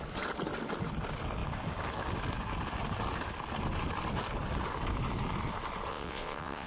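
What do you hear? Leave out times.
Hardtail mountain bike riding over rocky trail and loose gravel: a steady rattle of rapid clicks and knocks from the bike's frame and parts, with tyres crunching over the stones.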